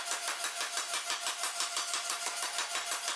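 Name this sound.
power hammer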